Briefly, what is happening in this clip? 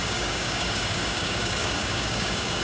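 Pot of water at a steady boil on a stovetop, heard as faint, steady bubbling.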